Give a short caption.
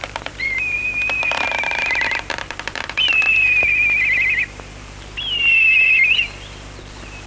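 Four high, sustained whistled notes, each ending in a quick warble.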